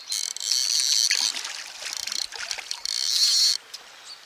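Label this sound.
fishing reel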